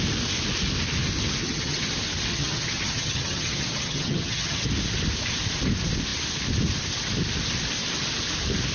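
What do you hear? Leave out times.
Heavy thunderstorm rain pouring steadily onto grass and pavement, a dense hiss.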